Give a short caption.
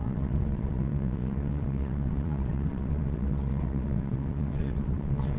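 Steady low roar of a Boeing 737-800's engines and airflow, heard inside the passenger cabin on final approach.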